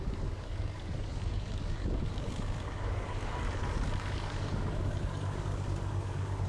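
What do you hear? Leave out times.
Tractor engines running as a line of tractors drives past one after another.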